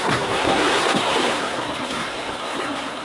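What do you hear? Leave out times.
Rushing river water.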